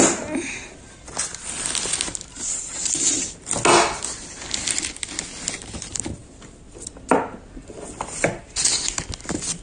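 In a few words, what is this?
toy train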